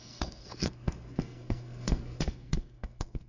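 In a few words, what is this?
taps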